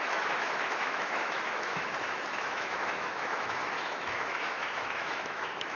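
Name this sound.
applause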